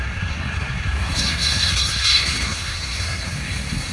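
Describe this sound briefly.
An engine running steadily with a low, pulsing rumble.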